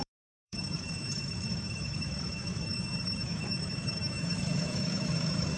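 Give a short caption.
Steady outdoor insect drone: a continuous high-pitched buzz over a low rumble.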